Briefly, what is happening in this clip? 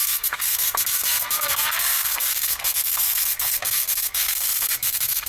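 Compressed-air paint spray gun hissing as it sprays paint in passes.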